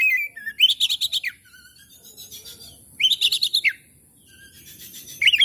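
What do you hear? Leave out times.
Oriental magpie-robin (kacer) singing loud, short phrases of rapid notes, about a dozen of them with brief pauses in between.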